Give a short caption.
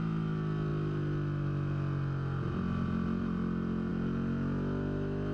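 Onboard sound of a Ducati 1199 Panigale S superbike's L-twin engine at racing speed.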